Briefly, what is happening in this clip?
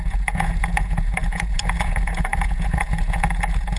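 Mountain bike ridden fast over a dirt forest trail, heard from a camera riding on the bike or rider. A steady low rumble of wind buffeting and tyre noise runs throughout, with frequent small knocks and rattles as the bike jolts over the ground.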